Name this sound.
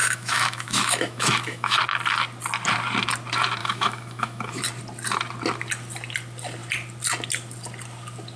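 chewing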